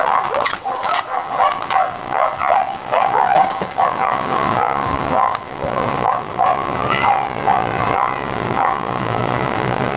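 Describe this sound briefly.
Many dogs barking and yipping at once in a kennel, a dense overlapping chorus.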